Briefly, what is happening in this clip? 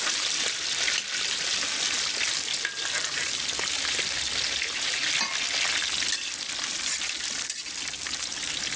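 Batter-coated beef pieces, with green chillies and curry leaves, sizzling as they deep-fry in hot oil in a wide aluminium pan. A steel slotted spoon stirs them, with scattered clicks and scrapes against the pan.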